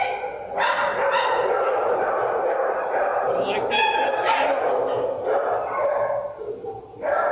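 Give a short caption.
Many dogs barking and yipping at once in a shelter kennel block: a loud, near-continuous din with brief lulls.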